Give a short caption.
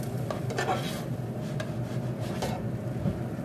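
A plastic spatula scraping and tapping a few times against a frying pan while a pancake cooks, with a faint sizzle over a steady low hum.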